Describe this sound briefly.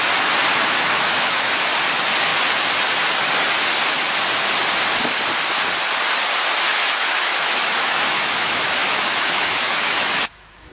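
Crickets trilling steadily.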